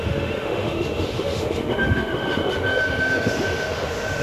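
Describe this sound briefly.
Guided-track ride car running along its concrete track.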